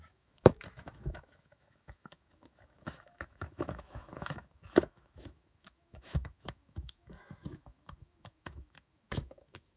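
Plastic DVD cases clacking and knocking against each other as they are pulled out and pushed back along a shelf, in irregular clicks with a little scraping between them.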